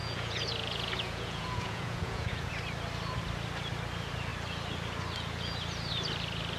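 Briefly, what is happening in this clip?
Wild birds calling: scattered short whistles and chirps, with a couple of quick trills, over a steady low background hum.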